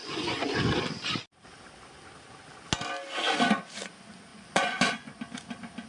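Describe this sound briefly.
Metal ladle stirring watery curry in a large metal pot, sloshing and scraping against the sides.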